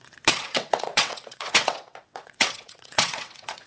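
Small plastic toy figures and a plastic treehouse playset knocking and clattering together as they are knocked about, in an irregular run of about a dozen quick, sharp knocks.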